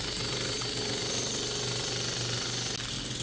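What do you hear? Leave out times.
Cordless drill running steadily with a long bit turning inside the steel neck of a fire extinguisher clamped in a vise.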